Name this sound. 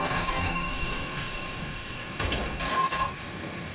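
bell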